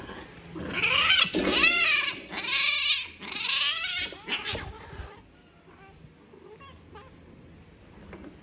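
A female cat in heat yowling loudly during mating. It is a run of wavering, rising-and-falling cries lasting about four seconds that stops abruptly about five seconds in, the cry a queen typically gives at the end of copulation as the tom withdraws.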